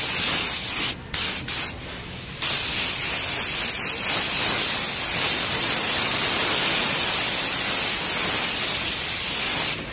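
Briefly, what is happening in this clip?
Gravity-feed paint spray gun hissing as it sprays a full coat of UV primer-filler onto a car panel.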